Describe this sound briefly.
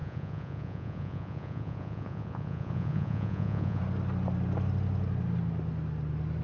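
Pickup truck engine running under load as it drives through deep, soft clay ruts, its revs rising and falling.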